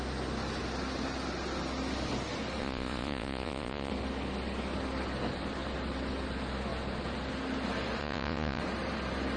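Steady diesel engine noise from an ABT40C diesel concrete pump and a self-loading concrete mixer working together, the mixer discharging concrete into the pump's hopper.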